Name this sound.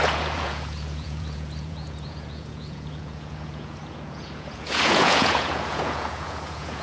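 ocean waves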